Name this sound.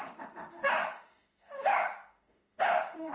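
dog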